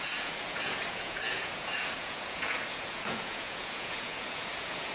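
Rhythmic scraping strokes on a cement-plastered wall, about two a second, that stop a little over halfway through, followed by one sharp click.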